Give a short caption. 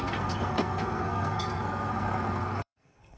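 Hydraulic press running steadily with a low hum and a thin high whine as a leaf-spring blade is worked in it.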